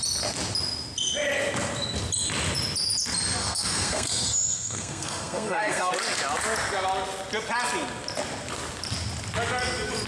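Basketball game on a hardwood gym floor: sneakers squeaking in short high chirps, the ball bouncing, and players' voices calling out, mostly in the second half. All of it echoes in a large hall.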